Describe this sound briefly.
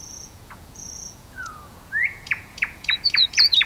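Small birds chirping and twittering in repeated quick bursts.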